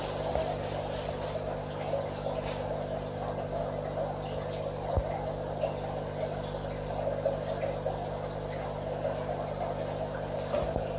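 Aquarium filter or pump equipment running: a steady hum with water burbling over it, and a single sharp tap about five seconds in.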